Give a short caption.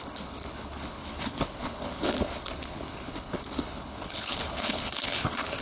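A knife sawing through the crusty, partly burnt crust of a Dutch oven bread loaf.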